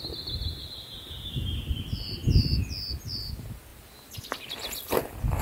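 A songbird singing faintly: one long whistle sliding down in pitch, then four short high notes in quick succession. Near the end come a few crunching footsteps on rocky ground.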